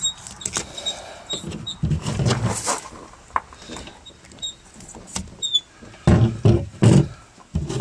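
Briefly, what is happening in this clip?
Pliers clicking and snipping at the rubber mount of a driveshaft carrier bearing: a run of small metallic clicks.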